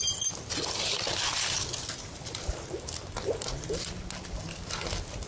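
Dry birch bark crinkling and rustling as curls of it are piled onto a small flame, with scattered faint crackles and clicks. A brief metallic ring with a few sharp clicks comes at the very start.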